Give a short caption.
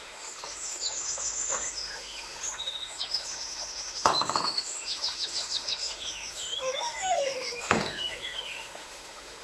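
Small birds chirping and trilling in the background, with a few single knocks.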